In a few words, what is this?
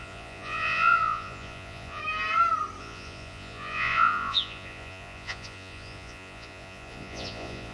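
peacock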